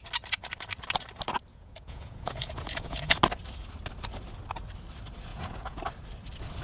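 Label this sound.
ratchet wrench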